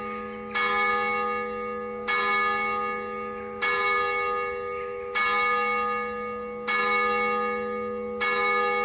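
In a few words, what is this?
church bell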